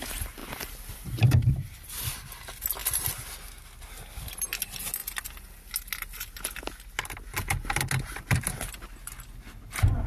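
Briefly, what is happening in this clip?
Key and handling clicks inside the car.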